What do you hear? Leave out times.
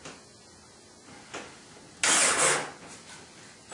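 Hand assembly work on wooden loveseat parts: short noisy strokes of wood and hand tools.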